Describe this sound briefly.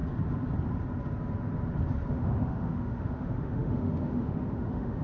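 Steady road and engine noise heard inside a vehicle's cabin while it drives along a freeway.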